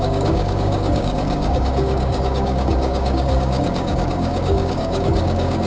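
SINGER C430 computerized sewing machine sewing a feather stitch at a steady speed, its needle running in a rapid, even rhythm. It stops just before the end.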